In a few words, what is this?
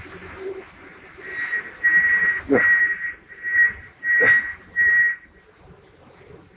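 door chime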